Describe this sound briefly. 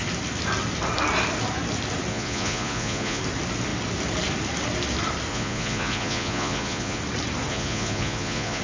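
Steady rain falling, with many small ticks of drops hitting surfaces.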